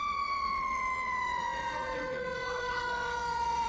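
Fire engine siren sounding one long held tone that rises slightly, then slides slowly down in pitch, over a low engine rumble.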